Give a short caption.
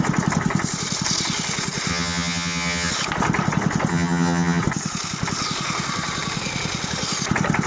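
Band saw running and cutting thick wood into curved chair-leg blanks.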